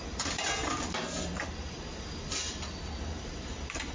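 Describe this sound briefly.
Metal tools and stainless-steel parts clinking and clattering as they are handled during an ice machine repair, in several short irregular bursts over a steady low hum.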